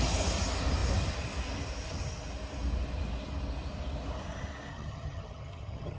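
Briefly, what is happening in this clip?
A train running past on the tracks.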